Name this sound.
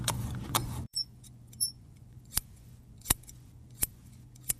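scissors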